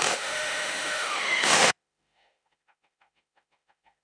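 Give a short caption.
Cordless drill driving a screw through a steel bracket into a wooden block, in two runs.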